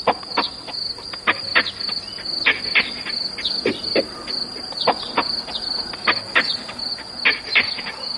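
Crickets chirping in a steady high trill, with short sharp ticks scattered irregularly over it, a few a second.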